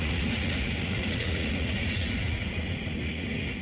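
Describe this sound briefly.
Field of 410 sprint cars running at low speed as a pack, many methanol-burning V8 engines blending into a steady rumble.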